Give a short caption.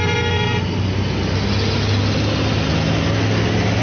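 Heavy truck engine running steadily at low revs.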